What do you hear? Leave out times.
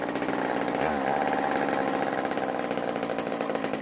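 McCulloch top-handle chainsaw's small two-stroke engine pull-started on a bit of choke after stalling.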